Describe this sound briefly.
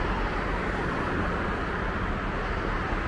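Steady road traffic on a busy city street, with cars running and passing.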